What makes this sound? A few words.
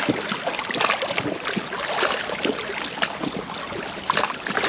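lake waves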